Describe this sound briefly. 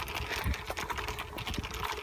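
Bicycle riding along a paved farm track: irregular clicking and rattling, over a steady low rumble of wind on the microphone.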